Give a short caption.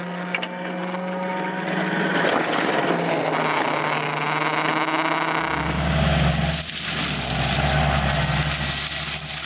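Skid steer's diesel engine running hard while it drives a forestry mower head through brush.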